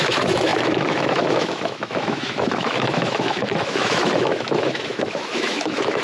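Mallard decoys being handled and thrown out from a grass-covered sneak boat: irregular rustling, knocking and crackling of decoys, their weight cords and the boat's grass blind, with wind on the microphone.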